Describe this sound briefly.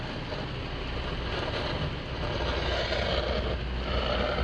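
Road and wind noise inside a moving car on a wet road in a rainstorm: a steady rush over a deep rumble.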